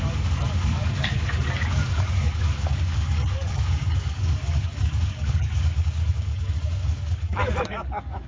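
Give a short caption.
A drag race car's engine idling with a deep, steady rumble as the car rolls up slowly.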